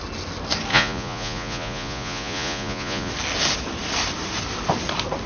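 Thin plastic bag crinkling as it is opened and a wrapped flatbread is slipped into it, over steady background noise, with a sharp click about half a second in.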